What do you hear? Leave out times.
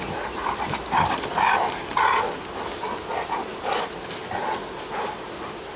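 Two Newfoundland dogs play-fighting, with scattered short grunting and growling noises and some scuffling.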